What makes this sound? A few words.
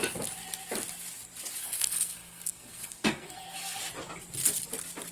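goat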